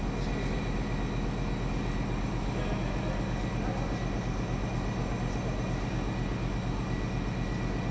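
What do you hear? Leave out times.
Steady, unbroken machinery drone of a diesel power plant's engine hall: a low hum with several steady high tones, and no distinct knocks or clanks.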